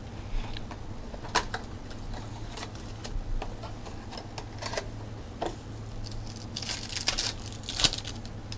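Hands handling a cardboard trading-card box, opening its flap and pulling out a pack, with scattered clicks and rustles. Near the end comes a denser burst of crinkling as the pack's wrapper is torn open.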